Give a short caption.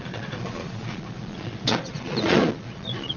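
Workbench sounds of measuring and marking copper tube.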